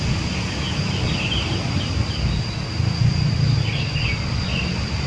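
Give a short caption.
Outdoor lakeside ambience: a steady high insect drone and a few short bird-like chirps over a constant low rumble.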